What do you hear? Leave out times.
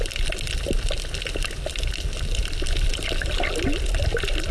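Underwater ambience over a coral reef: a steady low rumble of moving water, with a constant scatter of small clicks and crackles.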